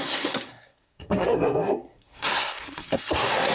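Packaging rustling and scraping as items are handled out of a shipping box, in three stretches, the last one the longest.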